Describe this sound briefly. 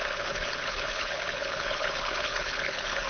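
Steady, even rush of rain from a thunderstorm, with no single sound standing out.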